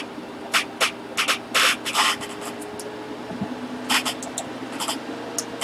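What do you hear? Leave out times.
Pen writing on paper.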